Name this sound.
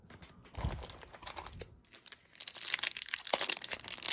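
card pack wrapper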